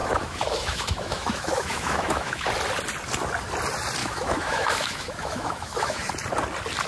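Wading footsteps sloshing and splashing through shallow floodwater, an uneven run of steps with no steady rhythm.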